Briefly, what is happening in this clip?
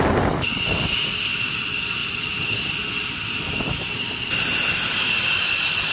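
F-15E Strike Eagle's twin jet engines running on the ground: a steady high-pitched turbine whine over a loud hiss. The sound jumps abruptly several times.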